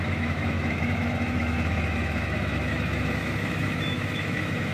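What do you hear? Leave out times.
Diesel engine of a Swaraj farm tractor running steadily under load as it hauls a trailer full of sand up a dirt slope.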